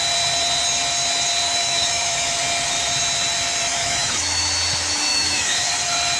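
Band saw cutting a steel flat bar, a steady motor-and-blade whine. The tone shifts briefly about four seconds in, then settles back.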